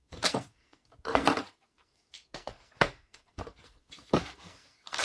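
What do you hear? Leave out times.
Plastic packaging bags and foam inserts crinkling and rustling as PC parts are unwrapped, with cardboard box flaps being opened. The rustling comes in irregular handfuls with brief pauses.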